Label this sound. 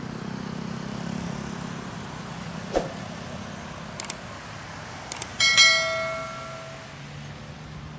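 road traffic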